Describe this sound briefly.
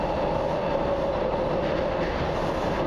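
Cabin noise inside a Washington Metro 3000 Series subway car running through a tunnel: a steady rumble of wheels on rail, with a faint whine whose pitch slowly drifts.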